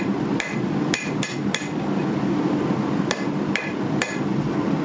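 Hand hammer striking red-hot 1095 steel bar stock on the anvil edge with half-on, half-off blows, setting a notch for the handle. About nine strikes come at an uneven pace, with a pause of over a second near the middle. Each is a short clank with a brief ring.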